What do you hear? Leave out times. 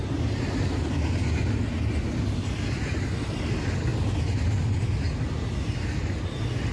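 Double-stack intermodal train's loaded well cars rolling past at close range: a steady, loud rumble of steel wheels on the rails.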